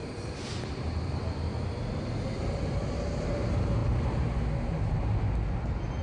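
Docklands Light Railway train moving along the platform: a low, steady rumble of wheels on the rails with a faint motor whine, growing louder toward the middle. There is a short hiss about half a second in.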